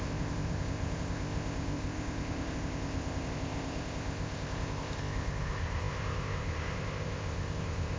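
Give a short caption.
Perkins diesel engine of a Tarpan 239D pickup running at steady cruising revs, heard from inside the cab: a loud, steady drone that holds one even pitch.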